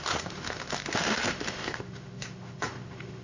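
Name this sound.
plastic bag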